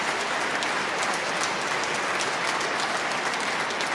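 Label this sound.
audience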